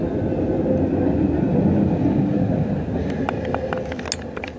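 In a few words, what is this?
freight train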